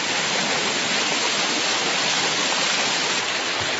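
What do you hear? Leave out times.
Steady rushing of spring water cascading over mossy rocks into a stream, an even hiss without breaks.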